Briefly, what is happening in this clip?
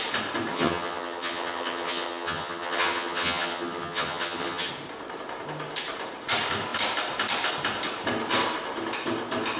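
Trumpet played with extended technique.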